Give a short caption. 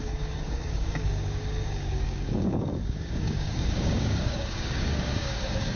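Lada Niva driving on a dirt track, its engine running under a steady rumble of tyres and wind on the microphone.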